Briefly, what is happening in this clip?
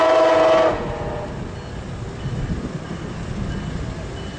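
Locomotive air horn sounding five blasts, long, long, long, short, long, the last four in the grade-crossing signal pattern.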